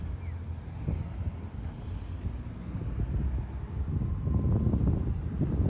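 City street traffic rumble, with wind buffeting the microphone and growing louder in the second half.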